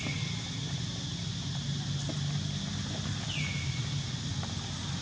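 Two short whistle-like animal calls, each falling in pitch and then holding briefly, about three and a half seconds apart, over a steady low hum.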